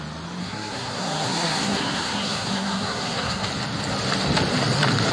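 Toyota Land Cruiser 100 series engine revving up under load as the 4x4 climbs a steep, muddy, snow-covered slope, its pitch rising for about two seconds and then held steady. The tyres churn through mud and stones, with a few sharp clicks, and the sound grows loudest near the end.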